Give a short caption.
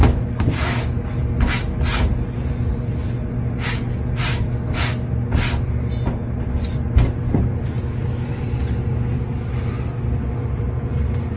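Scattered knocks and clicks of a knife and fish being handled on a cutting board during filleting, over a steady low hum.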